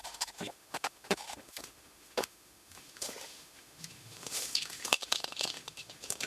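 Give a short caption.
Close handling of Christmas ornaments and their clear plastic packaging: crinkling and rustling of the plastic shells, with many small scattered clicks and ticks as ornaments are picked out and hung.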